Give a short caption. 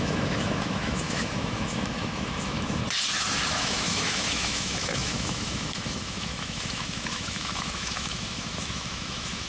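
Liquid poured from a plastic bottle into a clay pot holding a whole duck over a wood fire.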